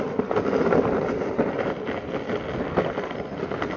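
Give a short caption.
Longboard wheels rolling over pavement.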